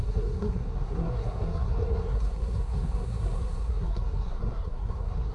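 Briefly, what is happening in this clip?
Wind rushing over a bicycle-mounted action camera's microphone at race speed: a loud, steady rush with a deep rumble and a few faint clicks.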